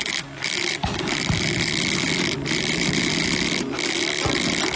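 Sharp smacks of a volleyball in play: two close together about a second in, the second the loudest, and two fainter ones near the end, over a steady background din.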